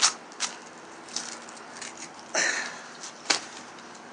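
Small metal finds being pulled off a magnet-fishing magnet and handled with gloved hands: a handful of sharp metallic clicks and one short scrape about two and a half seconds in.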